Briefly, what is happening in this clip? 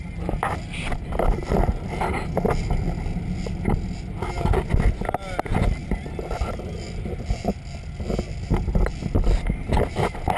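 Sportfishing boat under way through choppy sea: a steady low engine rumble and rushing wash, broken by irregular sharp knocks and splashes as the hull meets the waves.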